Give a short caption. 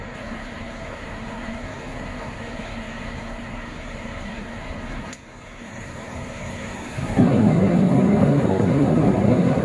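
KV03 waste oil burner with its blower fan running steadily.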